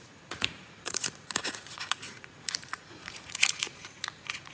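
Foil wrapper of a Pokémon booster pack crinkling as it is handled and opened, in a run of short, irregular crackles.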